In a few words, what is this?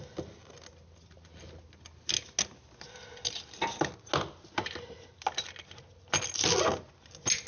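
metal parts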